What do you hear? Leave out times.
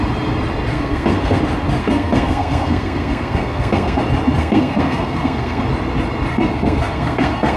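JR Freight container train's loaded container wagons rolling past, wheels clacking over the rail joints in a repeating rhythm of click clusters over a continuous rumble.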